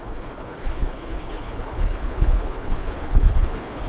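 Air buffeting a close microphone: a gusty low rumble with a steady hiss underneath, swelling and easing several times.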